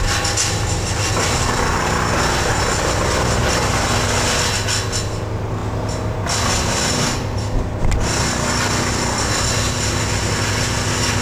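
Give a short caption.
Crane engine running steadily with a hum and a higher whine while the hook line is worked.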